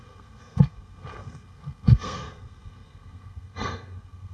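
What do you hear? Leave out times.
A child breathing in short, noisy puffs close to a phone microphone, with three sharp handling knocks on the phone as a plush toy is pressed against it.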